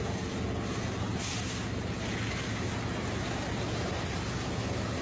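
Fairground thrill ride running: a steady, loud low rumble of its machinery, mixed with crowd noise.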